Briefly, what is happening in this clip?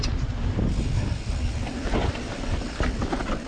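Norco Torrent steel hardtail mountain bike riding fast over a dirt singletrack: low rumble of wind on the microphone and tyres on the trail, with several clattering knocks from bumps.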